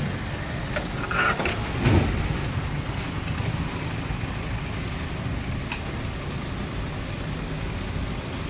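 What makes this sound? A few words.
street noise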